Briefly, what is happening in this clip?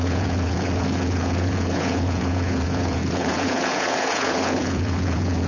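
Cessna 150 in cruise flight, its Continental O-200 four-cylinder engine and two-blade propeller droning steadily.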